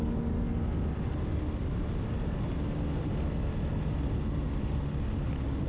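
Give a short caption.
BMW R1250GS boxer-twin engine through an SC-Project SC1-R GT aftermarket exhaust, pulling along at road speed.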